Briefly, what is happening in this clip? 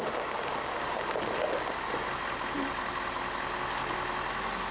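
Ford F-350 Super Duty pickup's engine running.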